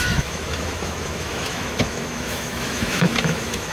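Handling noise of a padded fabric mat being laid over folded car seats, with a small click about two seconds in and a sharper click a second later.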